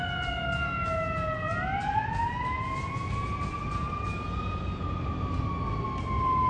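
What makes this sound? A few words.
siren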